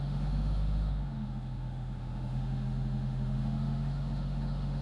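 Heavy diesel engine idling steadily, with a deep rumble underneath that drops away about a second in.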